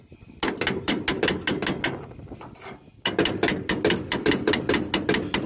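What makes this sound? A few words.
hand tool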